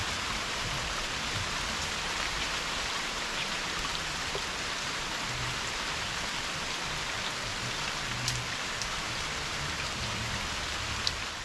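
Steady rain falling, an even hiss of drops, with a few sharper ticks, the loudest near the end.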